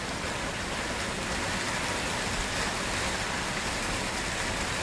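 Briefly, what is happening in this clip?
Heavy rain falling on a pond: a steady, even hiss.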